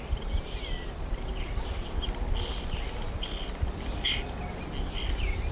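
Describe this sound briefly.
Outdoor garden ambience.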